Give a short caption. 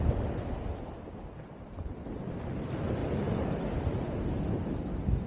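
Sea surf breaking and washing up a pebble shore.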